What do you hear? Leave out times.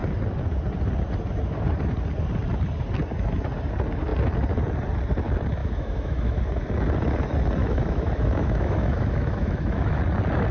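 Steady rush of road and wind noise from a moving vehicle on wet asphalt: tyre hiss and wind buffeting the microphone.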